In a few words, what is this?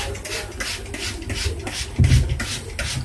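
rubbing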